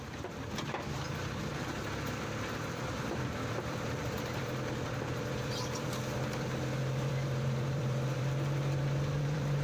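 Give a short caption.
Old truck's engine running under load, heard from inside the cab, its drone shifting in pitch a few times with the throttle. Over it runs a constant clatter and creaking of the worn cab and body as the truck crawls over rough, muddy ruts.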